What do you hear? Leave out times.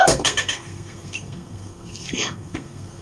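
A metal spoon clinking against a cocoa tin and cups.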